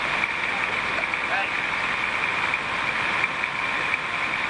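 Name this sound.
fire truck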